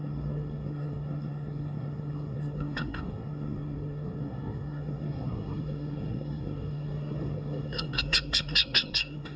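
Parakeet squawking: a fast run of about eight sharp, high calls near the end, after two short calls about two and a half seconds in, over a steady low hum.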